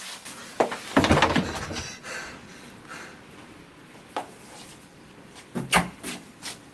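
Rubbing and scuffing, loudest about half a second in, followed by a few sharp knocks about five and a half seconds in.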